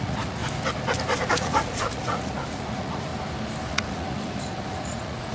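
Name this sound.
dog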